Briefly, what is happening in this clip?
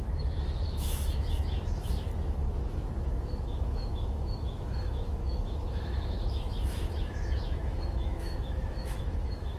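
Spring dawn birdsong: several birds chirping, one repeating a short high note in quick runs again and again. Beneath it runs a steady low rumble.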